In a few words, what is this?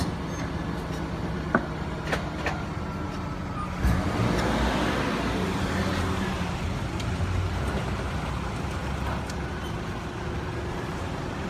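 pickup truck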